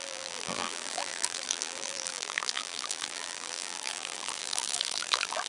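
Water dripping and trickling from wet cupped hands holding tadpoles, many small drips that grow busier toward the end, over the faint flow of a river.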